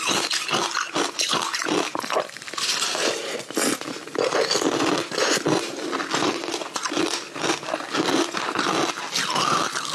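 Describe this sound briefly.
Hard ice being bitten and crunched between the teeth.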